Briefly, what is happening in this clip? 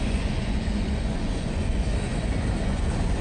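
Freight train of tank cars and covered hoppers rolling past close by: a loud, steady rumble and clatter of steel wheels on the rails.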